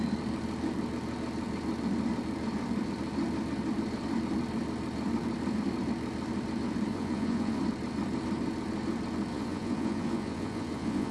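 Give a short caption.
Cummins ISC diesel engine of a 1999 NovaBus RTS transit bus heard from inside the bus, running steadily with a low drone and body rumble.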